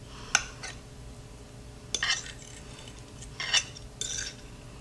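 Metal fork clinking and scraping against a plate while cutting through enchiladas: a sharp clink about half a second in, then three short scrapes later on.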